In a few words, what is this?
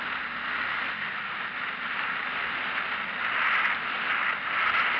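vehicle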